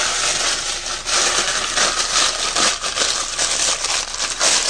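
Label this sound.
plastic wrap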